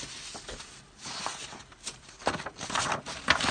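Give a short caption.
Sheet of photo paper rustled and handled, with clicks from a blue plastic handheld corner-rounder cutter being fitted over the corner and squeezed.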